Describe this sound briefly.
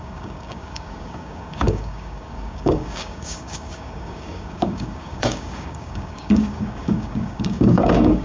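Wooden handle scales being pressed onto a cleaver's tang and clamped with one-handed bar clamps: irregular clicks and knocks of wood and plastic, with the clamps being squeezed tight.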